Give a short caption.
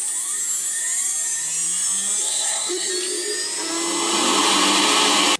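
CNC router's spindle motor starting and spinning up.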